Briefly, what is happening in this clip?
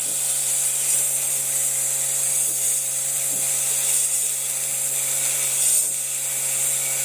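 Sandblast cabinet gun blasting abrasive against a rusty sheet-steel toy part, a steady high hiss of air and grit stripping rust and paint to bare metal.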